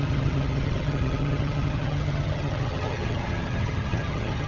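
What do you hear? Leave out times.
UTB 445 tractor's diesel engine running steadily at driving speed, heard from the open cab.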